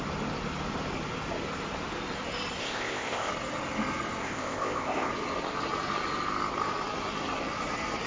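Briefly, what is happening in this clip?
Motorcycle engine running steadily while riding at moderate speed, mixed with wind and road noise from the moving bike.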